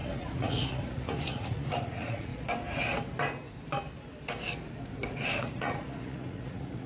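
Flat metal spatulas scraping and clinking on a hot iron tawa griddle as a masala-coated chicken leg piece is pressed and turned, with frying sizzle underneath. The strikes are sharp and irregular, a few each second, over a steady low hum.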